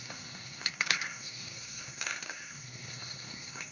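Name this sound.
marble run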